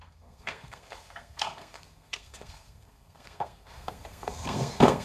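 A door is opened and someone walks in, making a few scattered light knocks and steps. About four seconds in, a chair is scraped across the floor, building to a loud thump about five seconds in.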